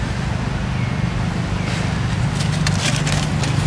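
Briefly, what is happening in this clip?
Crackling and scrabbling of dry leaves and loose soil under a baby macaque's hands and feet as it walks off and climbs a dirt bank.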